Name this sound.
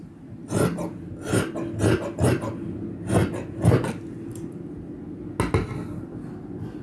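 scissors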